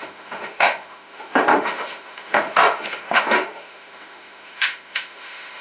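Sharp clicks and knocks of hard parts being handled at the battery tray of a car's engine bay while a battery is installed. A cluster of knocks falls in the middle, with two quick clicks a little later.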